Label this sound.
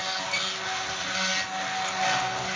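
CNC router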